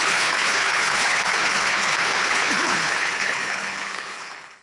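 Audience applauding, the clapping fading over the last two seconds and then cutting off sharply near the end.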